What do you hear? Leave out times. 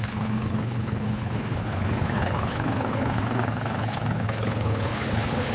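ATV engine running steadily as a green Arctic Cat quad crawls down into a muddy creek.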